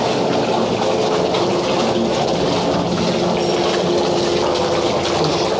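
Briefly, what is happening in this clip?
Steady rushing of running water.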